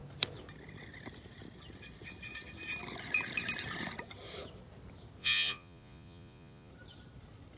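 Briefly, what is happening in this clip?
Water bubbling in a glass beaker bong as a hit is drawn through it, faint and gurgling.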